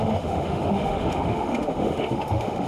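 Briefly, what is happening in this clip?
Scuba regulator breathing heard underwater through the camera housing.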